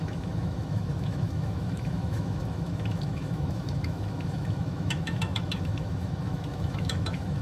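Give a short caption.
Pieces of chicken karaage deep-frying in hot oil, sizzling steadily.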